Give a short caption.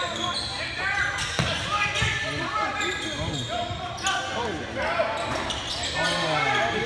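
A basketball bouncing repeatedly on a hardwood gym court during play, mixed with the untranscribed voices of players and spectators in the gym.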